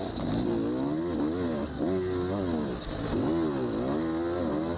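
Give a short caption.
KTM 150 XC-W's single-cylinder two-stroke engine revving up and down again and again as the throttle is worked at low speed, with occasional knocks.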